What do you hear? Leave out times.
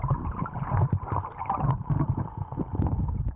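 Muffled underwater sound through a camera housing: water rushing and gurgling, with many scattered clicks and knocks.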